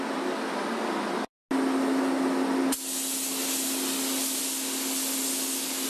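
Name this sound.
spray gun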